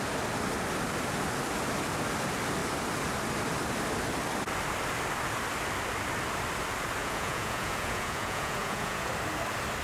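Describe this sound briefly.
Rows of fountain water jets splashing steadily into a basin, a continuous rushing of falling water.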